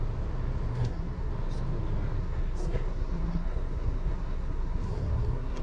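Steady low rumble of outdoor background noise, with a few faint light clicks from small items being handled.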